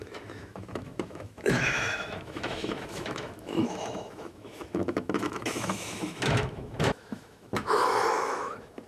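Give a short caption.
A man grunting and breathing hard with strain, over and over, as he lifts and holds a heavy wall-mount tankless water heater in place. Scattered knocks and bumps from the unit being handled against the wall.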